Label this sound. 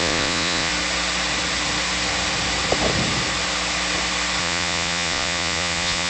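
hum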